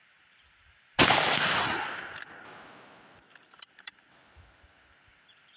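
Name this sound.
rifle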